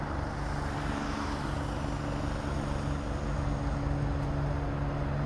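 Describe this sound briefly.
Eurocopter EC145 twin-turbine helicopter taking off and flying away low: a steady beat of the main rotor over the engines' running noise, holding level throughout.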